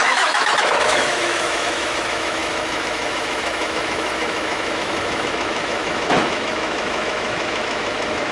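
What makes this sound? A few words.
garbage truck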